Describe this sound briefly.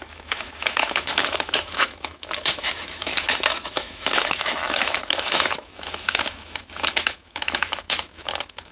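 Thin clear plastic packaging of a pack of daifuku mochi crinkling as hands handle it and pull the plastic tray out of its bag. The crackling is dense and irregular, with a few short pauses.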